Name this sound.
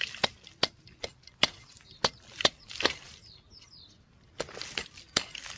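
digging tool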